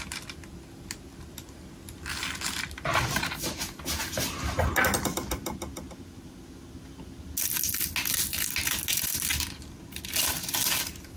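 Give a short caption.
A bunch of fresh spinach being handled: leaves rustling and stalks being torn apart, and a knife trimming the root ends, with a few sharp knocks.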